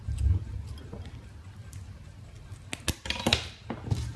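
Small metal clicks and light scraping as a metal tool pries the steel retaining clip off a tiny ferrite-core transformer, with a sharper cluster of clicks about three seconds in.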